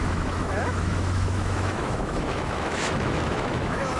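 Wind rushing over the microphone of a motorcycle cruising at about 55–60 km/h, over the engine's steady low hum, which fades about halfway through.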